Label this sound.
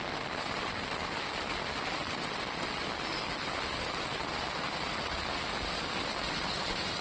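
rain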